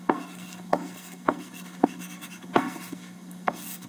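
Handwriting on an iPad touchscreen: about six sharp, irregular taps and clicks of the writing tip striking the glass as a word and a line are written, over a faint steady hum.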